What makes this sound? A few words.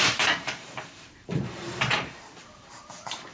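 drawer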